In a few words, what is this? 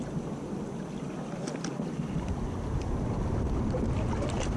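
wind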